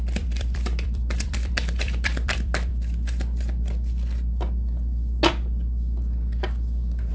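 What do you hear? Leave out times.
A deck of oracle cards being shuffled by hand.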